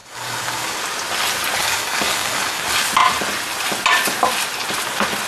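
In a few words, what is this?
frying onions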